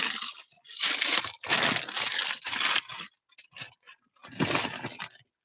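A clear plastic bag of Lego pieces crinkling in several bursts as it is handled and rummaged through, with short pauses, stopping shortly before the end.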